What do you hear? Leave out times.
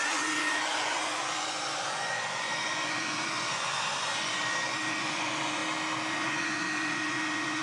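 Honey bees buzzing, with a few clicks.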